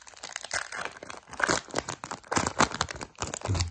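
A foil baseball-card pack wrapper being torn open and crinkled by hand: a dense, irregular run of sharp crackles.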